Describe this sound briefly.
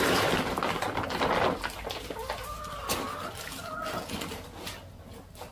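Clanks and knocks of a large metal cooking pot and its lid as sliced cassava and water go in.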